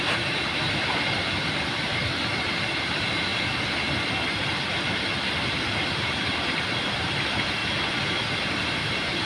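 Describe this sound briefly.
Water jet gushing up out of open water, a loud, steady rushing roar with a thin steady whine running through it.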